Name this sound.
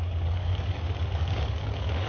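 race car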